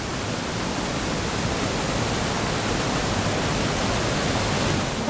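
Waterfall pouring steadily over rocks into a plunge pool, an even rushing hiss of falling water.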